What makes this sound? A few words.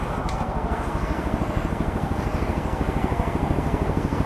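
vehicle engine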